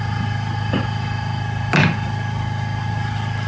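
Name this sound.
machine hum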